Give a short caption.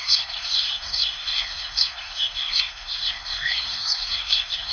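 Many small birds chirping and twittering in a dense, continuous chorus of short, high-pitched calls.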